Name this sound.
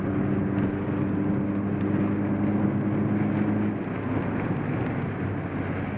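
car engine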